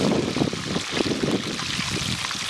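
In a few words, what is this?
frying oil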